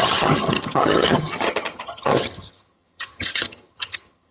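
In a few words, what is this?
card pack wrapper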